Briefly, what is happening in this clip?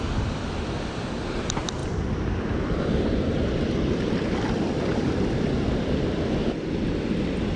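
Steady rush of white water pouring out of a hydro canal spillway's gates, with wind on the microphone.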